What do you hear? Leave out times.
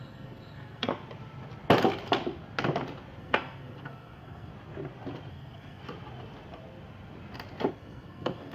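Irregular sharp knocks and crackles from a large empty plastic water jug being handled and turned on a concrete floor, about a dozen in all.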